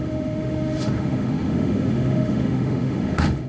Sound effects > Other mechanisms, engines, machines
DOORAppl-Samsung Galaxy Smartphone, CU Hussman Large Industrial Freezer Door, Open, Close Nicholas Judy TDC
A Hussman large industrial freezer door opening and closing. Recorded at Target.
close, foley, freezer